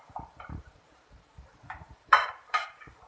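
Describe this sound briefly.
A metal spoon clinking against a glass bowl, about six sharp clinks at uneven intervals, while raw fish pieces are tossed with seasonings, with soft wet handling sounds in between.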